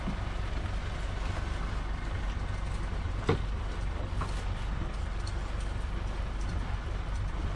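Motor boat engine idling in neutral with a steady low rumble, and one knock about three seconds in.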